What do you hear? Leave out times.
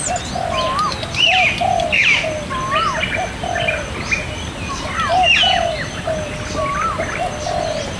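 Birds calling and chirping.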